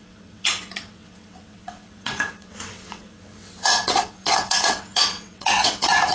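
A metal fork tapping and scraping inside an emptied tin can of sweetcorn, knocking the last kernels out: a few scattered clinks at first, then a quick run of clinks and scrapes in the second half.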